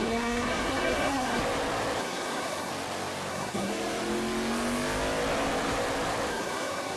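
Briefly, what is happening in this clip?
Car engine accelerating on the road.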